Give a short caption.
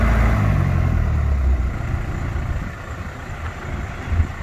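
TUG MA50 baggage tractor's engine running as the tractor drives up, passes close by and pulls away.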